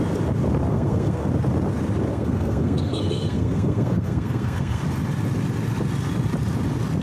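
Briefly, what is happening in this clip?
Riding a motorcycle in city traffic: steady wind rush on the microphone over engine and road rumble.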